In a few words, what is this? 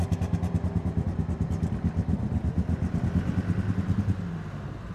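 tractor engine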